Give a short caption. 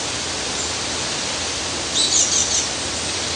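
Forest ambience: a steady rushing hiss with a low hum underneath, and birds giving short, scattered chirps and calls throughout.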